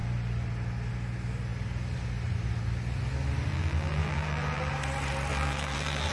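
An off-road competition vehicle's engine under a steady low engine hum, revving up from about halfway through: its pitch rises and it grows louder toward the end.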